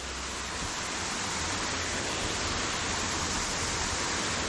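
Steady, loud rushing of water, an even hiss with no breaks.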